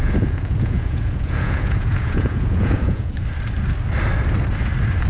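Heavy wind buffeting on a helmet-mounted action camera's microphone during a fast mountain-bike descent on a dirt trail, with scattered clicks and rattles from the bike over the rough ground.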